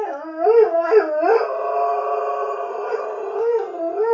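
Dalmatian howling at the TV: a long howl whose pitch swoops quickly up and down, holds steady for a couple of seconds in the middle, then wavers again near the end.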